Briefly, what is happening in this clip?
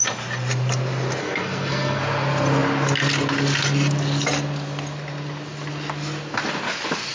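Metal clanking, clicking and scraping as the stock turbocharger of a 6.0L Power Stroke diesel is wrestled loose from its mounts and the oil drain tube.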